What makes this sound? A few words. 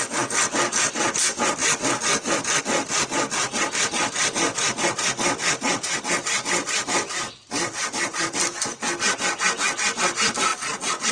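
hand saw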